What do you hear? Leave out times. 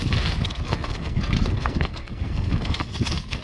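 Downhill mountain bike clattering over a rough, rocky trail at speed: a dense, uneven run of knocks and rattles from the frame, chain and tyres, with wind rumbling on the camera's microphone.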